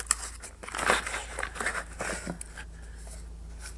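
Rustling and light irregular clicks as an HID headlight ballast and its wiring harness are pulled from a cardboard box and handled, over a steady low hum.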